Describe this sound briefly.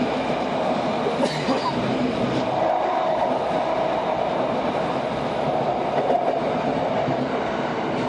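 Interior of a Class 156 diesel multiple unit underway at speed: a steady rumble of engine, wheels and rails, with a few clicks of wheels over rail joints.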